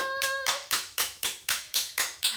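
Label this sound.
clapping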